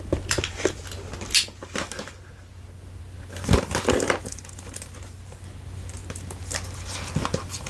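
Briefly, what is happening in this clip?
Close-miked unboxing sounds: packaging crinkling and rustling, with frequent irregular taps and clicks of items being handled, over a steady low hum.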